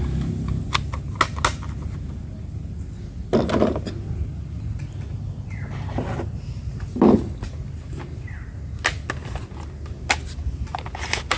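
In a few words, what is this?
rooster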